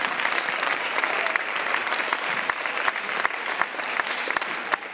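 Audience applauding, a dense patter of many hands clapping at once that begins to die away near the end.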